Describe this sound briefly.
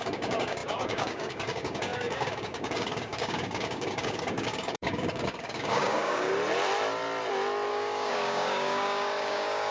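A car doing a tire-smoking burnout: the engine revs high.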